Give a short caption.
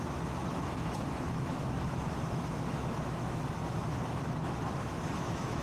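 Engines of a slow column of military vehicles, a jeep leading armoured vehicles, running steadily as they approach.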